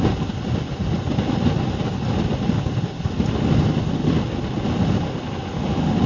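Wind buffeting the microphone: an irregular, gusting low rumble.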